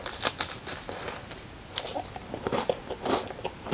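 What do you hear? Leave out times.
Crisp crackers being bitten and chewed close to the microphone: runs of sharp crunches separated by short pauses.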